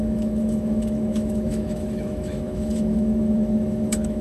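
Cabin noise of an Airbus A320-family jet taxiing, heard from inside the cabin: a steady low rumble with an even hum underneath. A single sharp click about four seconds in.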